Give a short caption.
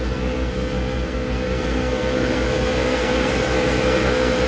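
JCB tractor engine running steadily at a slurry tanker that is discharging through a hose.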